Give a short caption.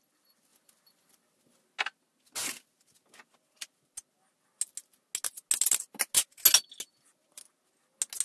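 Metal spoon clinking and scraping against small dishes while ingredients are spooned out into a mixing bowl: scattered sharp clinks in short clusters, with quiet gaps between them.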